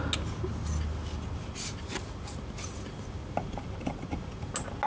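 Copper tube and pipe fittings being handled and set down on a workbench: scattered light clicks and taps with faint rubbing, the loudest click about five seconds in.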